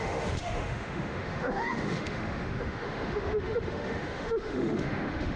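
Water rushing and splashing around an inflatable raft sliding down an enclosed water-slide tube, with riders' brief yells and squeals over it.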